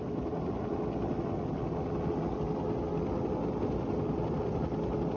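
Steady engine and cabin noise inside a moving vehicle: an even low rumble with a faint steady hum.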